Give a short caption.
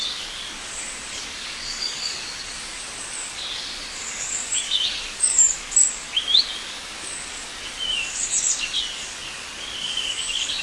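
Many small birds chirping and twittering: short high calls and quick trills, overlapping and coming and going, over a steady hiss.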